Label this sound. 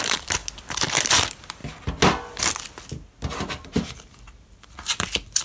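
foil wrapper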